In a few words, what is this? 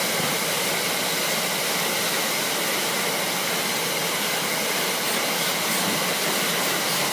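freight train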